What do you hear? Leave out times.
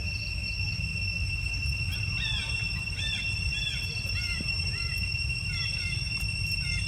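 Steady high-pitched insect drone, one tone with a fainter overtone, over a low rumble.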